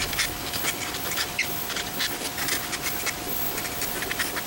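Copic alcohol marker stroking across mixed-media sketchbook paper as colour is laid in: faint, short, irregular scratchy strokes.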